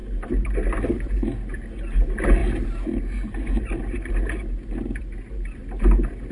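Wind buffeting the microphone with a steady deep rumble, and choppy river water splashing against the hull of a moving boat in irregular surges.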